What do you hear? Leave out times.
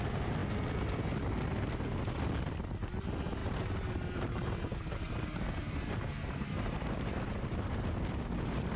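Wind rushing over the action camera's microphone on a 2019 Yamaha R6 at track speed, with the bike's inline-four engine underneath, its pitch rising and falling with throttle and gear changes.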